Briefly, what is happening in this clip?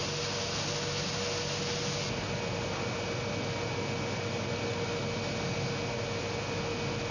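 Workshop dust extraction system running steadily with a constant hum.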